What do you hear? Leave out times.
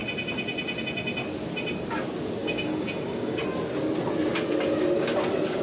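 Motorized treadmill starting up: the console beeps as its buttons are pressed.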